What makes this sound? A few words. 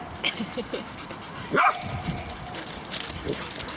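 dog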